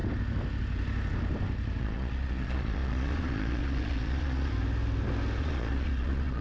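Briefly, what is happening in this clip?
Motorcycle under way, its engine running steadily under a heavy low rumble.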